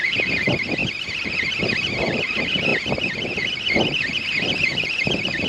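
Fishing reel being wound in quickly on an empty line, its gears giving a high, warbling whine that wavers with the cranking.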